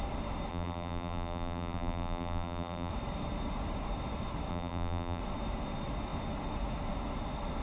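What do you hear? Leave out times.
Steady low rumble on the flight deck of an Airbus A350-900 taxiing at low speed, with faint steady high-pitched tones over it.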